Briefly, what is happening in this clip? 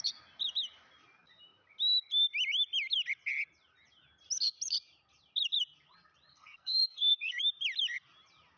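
Oriental magpie-robin singing loudly.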